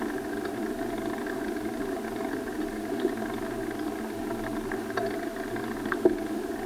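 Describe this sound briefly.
Steady rumble of a bicycle ride on brick paving, picked up by an SJ4000 action camera, with a few sharp knocks.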